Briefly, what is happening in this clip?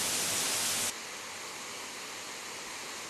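Rushing water from the gorge's cascades and waterfalls, a steady loud rush of noise.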